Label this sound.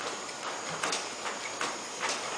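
horse hooves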